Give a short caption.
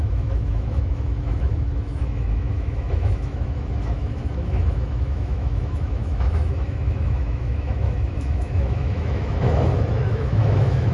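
KiHa 3710 diesel railcar running along the line, heard from inside the car: a steady low rumble of diesel engine and wheels on rail with a constant hum.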